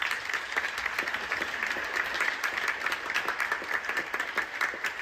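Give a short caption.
Audience applause.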